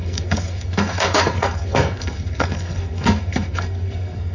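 Irregular knocks, slaps and clicks of raw chicken leg pieces being handled and rubbed with spice marinade in a mixing bowl. The handling dies down about three and a half seconds in, over a steady low hum.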